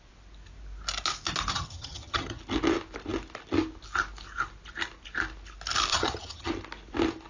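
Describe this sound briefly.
Ice being bitten and chewed, with a rapid string of sharp cracks and crunches.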